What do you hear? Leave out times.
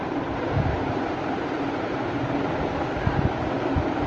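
Steady, even background hiss of room noise.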